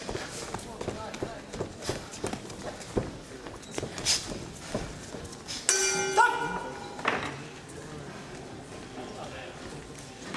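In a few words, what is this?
bell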